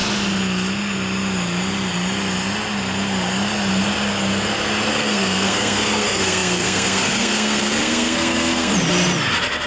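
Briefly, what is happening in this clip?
Turbocharged diesel engine of a Limited Pro Stock pulling tractor revving up and running flat out under the load of the sled, its engine speed wavering up and down.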